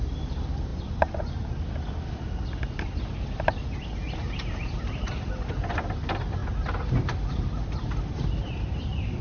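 Scattered short clucking and chirping animal calls, with a few sharp knocks, the loudest about a second in and again about three and a half seconds in.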